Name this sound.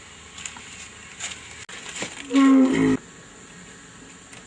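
elephant calf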